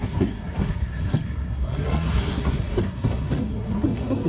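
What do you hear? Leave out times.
Passenger coaches of an express train rolling past at close range: steel wheels clattering over the rail joints above a heavy, steady rumble.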